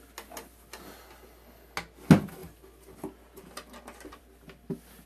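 Handling noise from wiping a Bakelite radio cabinet with a cloth rag: light scattered clicks and knocks, with one louder thump about two seconds in.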